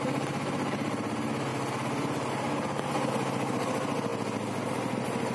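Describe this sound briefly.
Royal Enfield Bullet motorcycle's single-cylinder engine running steadily, turning a generator off its rear wheel.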